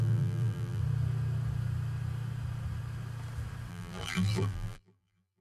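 Final acoustic guitar chord ringing out and slowly fading in a small, close space. Near the end come a couple of short handling noises, then the sound cuts off abruptly.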